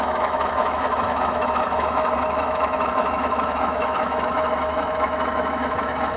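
HO-scale model diesel locomotive's sound decoder playing a steady diesel engine running sound through its small onboard speaker as the locomotive creeps onto the turntable bridge. The sound carries on without a break as the locomotive crosses onto the bridge rails of opposite polarity, the sign that the auto-reverser is keeping track power on.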